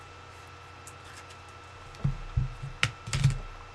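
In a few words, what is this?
clicks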